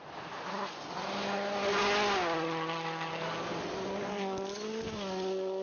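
Rally car at speed on a gravel stage, its engine note dropping in pitch twice, about two and a half and five seconds in, over a hiss of tyres and gravel. It grows loud quickly and is loudest about two seconds in.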